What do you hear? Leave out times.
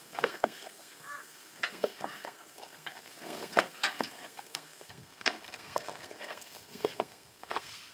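A dog licking and chewing raw yellowtail off a wooden cutting board: a quick, irregular run of wet smacks and clicks.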